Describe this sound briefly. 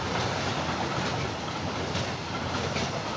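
Freight train passing close by.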